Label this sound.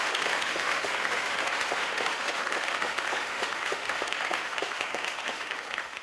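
applause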